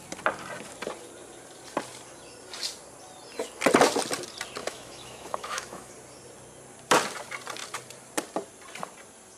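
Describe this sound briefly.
A golok, a heavy Indonesian bone-chopping machete, chopping repeatedly into a wooden branch.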